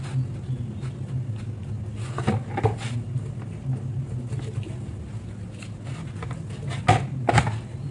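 Hands rubbing and handling a whole raw chicken in a plastic basin: scattered soft wet handling noises, with two sharper ones in quick succession near the end.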